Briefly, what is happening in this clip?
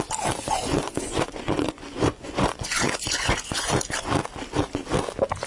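Freezer frost being chewed close to the microphone.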